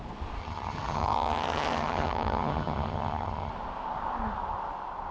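Holden Caprice V's V8 sedan driving past: engine and tyre noise swell to a peak about one and a half seconds in, with a steady low engine hum, then fade as the car moves away.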